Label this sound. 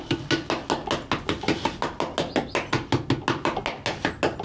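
pottery paddle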